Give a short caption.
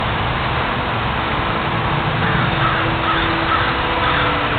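Wind rumbling on the microphone over a steady hiss, with the faint, steady hum of a small electric RC plane motor and a few bird calls at times.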